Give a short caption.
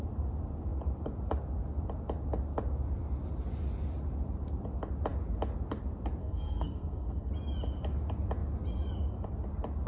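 Red-bellied woodpecker pecking at a tree, making irregular sharp taps over a steady low rumble.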